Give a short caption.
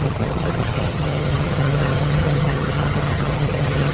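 Motorcycle engine running at road speed under wind noise, heard from the rider's own bike; the engine note holds steady and shifts in pitch a few times.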